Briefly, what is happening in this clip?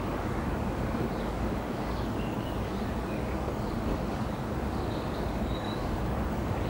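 Low, steady rumble of an approaching Class 66 diesel-electric freight locomotive.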